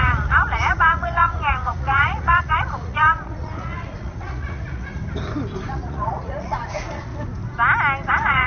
Speech > Solo speech
Woman sell stuff. Record use iPhone 7 Plus smart phone 2026.01.12 16:43